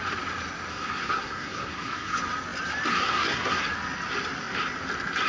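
Electric motors of radio-controlled scale crawler trucks whining as they climb. A few brief louder bursts, about halfway through and near the end, come from tyres scrabbling on loose dirt and gravel.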